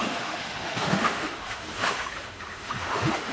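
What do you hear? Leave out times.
Pond water splashing and sloshing irregularly around people wading through it as they drag a fishing net, with several louder splashes.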